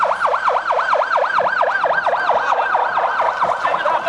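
Emergency vehicle siren in a fast yelp, its pitch sweeping up and down about four times a second.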